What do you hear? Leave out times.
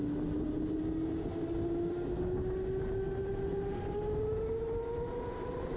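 Electric go-kart motor whining under way.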